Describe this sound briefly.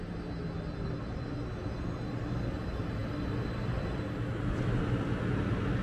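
Light-rail train pulling into an underground station platform, growing steadily louder as it arrives, with a motor whine falling in pitch as it slows.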